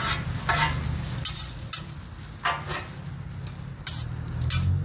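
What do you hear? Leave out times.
Hash browns frying in oil on a Blackstone flat-top griddle, sizzling steadily. Two metal spatulas scrape and clack against the steel cooktop as the potatoes are turned and pressed.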